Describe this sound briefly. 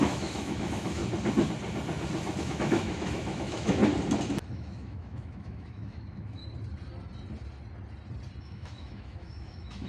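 Local passenger train running on the rails, heard from inside the carriage.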